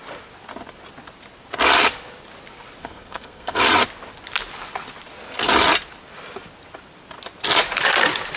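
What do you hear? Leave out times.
Folding pruning saw cutting into a dead, dry branch.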